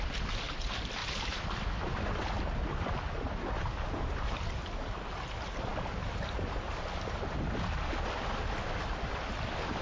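Rushing meltwater of spring runoff, a steady noisy wash, with wind rumbling on the microphone that swells about three-quarters of the way in.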